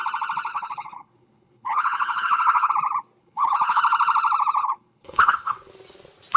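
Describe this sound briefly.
Animal calls: about five short, low hoots.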